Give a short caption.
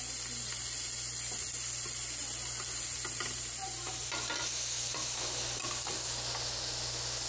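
Meat, shrimp and vegetables sizzling on a tabletop restaurant grill plate, a steady frying hiss over a low hum.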